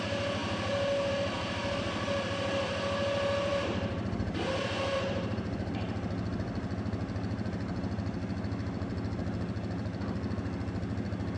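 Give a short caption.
2017 Yamaha Kodiak 700's single-cylinder engine idling steadily.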